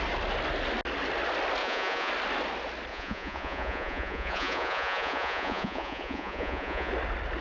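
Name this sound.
water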